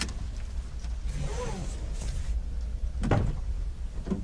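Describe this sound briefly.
Driver's door of a 2018 Mercedes-Benz Sprinter being opened.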